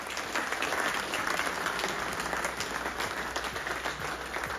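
Audience applauding: many hands clapping at once, building over the first second and then holding steady.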